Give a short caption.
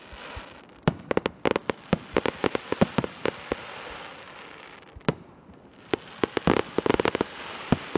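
Fireworks display: rapid, dense volleys of sharp bangs from bursting aerial shells and rockets over a continuous crackle.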